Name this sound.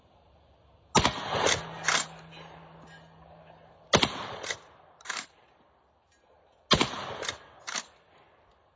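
shotgun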